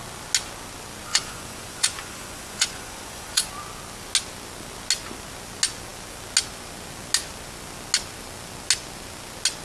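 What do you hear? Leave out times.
A hand-held lighter's igniter being clicked over and over to light the campfire.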